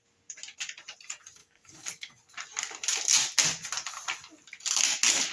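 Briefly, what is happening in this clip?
Clear plastic packaging wrap rustling and crinkling in irregular bursts as it is handled and pulled off a new all-in-one computer.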